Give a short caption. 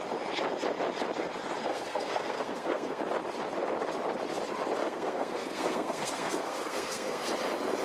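Eurofighter Typhoon's twin jet engines on the takeoff roll.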